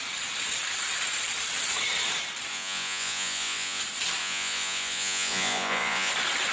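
Dominoes toppling in a long chain reaction: a fast, continuous clatter of small pieces knocking each other over, briefly louder near the end.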